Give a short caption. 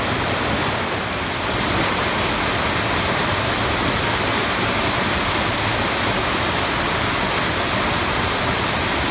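Waterfall rushing.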